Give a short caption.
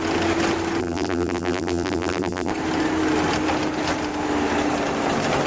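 A vehicle engine running at a steady pitch while driving.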